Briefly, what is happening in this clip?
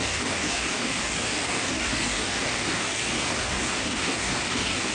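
Steady rain falling on the leaves of persimmon trees, even and unbroken.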